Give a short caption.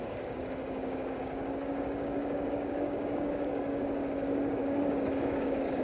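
Yamaha YBR single-cylinder motorcycle engine running steadily under way, with wind and road noise on the camera microphone.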